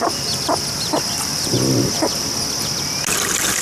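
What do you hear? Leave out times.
A few short clucks and sharp clicks from chickens over a steady high insect-like tone.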